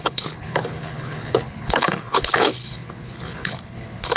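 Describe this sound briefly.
Two metal-wheeled Beyblade tops, Galaxy Pegasus W105R2F and Sol Blaze V145AS, spinning in a plastic BB-10 stadium, their metal wheels clashing in sharp clacks a dozen or so times at uneven intervals over a low steady hum of spinning.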